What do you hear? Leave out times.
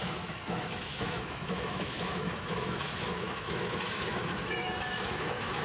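Lehigh Valley Coal Co. #126 steam locomotive chuffing as it draws near and passes close by, getting louder.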